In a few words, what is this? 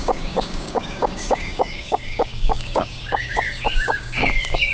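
chicken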